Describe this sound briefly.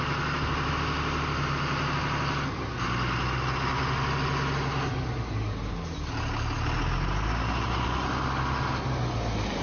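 Heavy vehicle's engine running steadily.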